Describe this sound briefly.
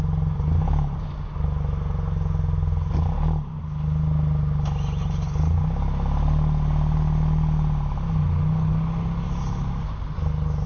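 Fiat 500S TwinAir's 0.9-litre two-cylinder turbo engine heard close at its stock exhaust tailpipe while driving, the note rising and falling with the throttle. It drops away briefly a few times between pulls.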